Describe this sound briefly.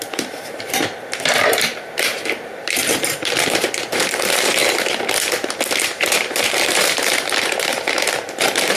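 Crochet hooks clicking and clattering against one another as a handful is slid back into their bag.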